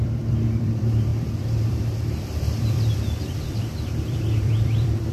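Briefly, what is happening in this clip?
A steady low mechanical hum from a running motor.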